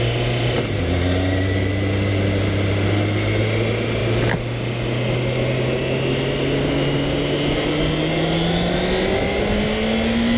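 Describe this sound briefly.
Kawasaki ZXR400's carbureted inline-four engine running under way, heard from the rider's seat.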